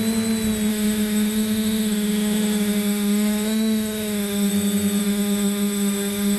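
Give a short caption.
Drone's electric motors and propellers humming in flight with a high whine.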